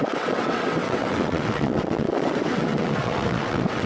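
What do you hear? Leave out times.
Outdoor construction-site noise: wind rumbling on the microphone over a steady machine hum.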